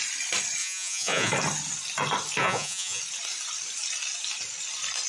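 Cubes of raw pumpkin dropping into hot mustard oil in an iron kadhai, the oil sizzling steadily, with several soft knocks as the pieces land in the first three seconds.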